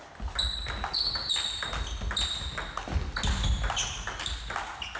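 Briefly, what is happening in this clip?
Table tennis rallies.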